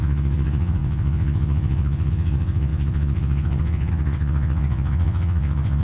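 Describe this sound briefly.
Small wooden boat's engine running steadily under way, a loud, even drone.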